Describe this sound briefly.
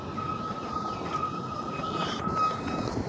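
Ram 2500 pickup driving through standing water, heard from a phone held out of the window.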